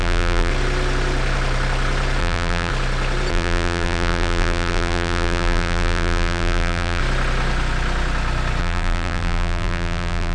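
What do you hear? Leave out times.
Compact loader tractor's engine running steadily close by.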